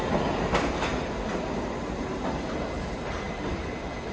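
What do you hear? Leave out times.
New York City subway train running on the track: a loud, steady rumble of wheels on the rails, with faint high tones in the later part.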